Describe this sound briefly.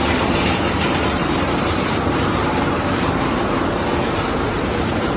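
Steady mechanical drone of a snack pellet production line running.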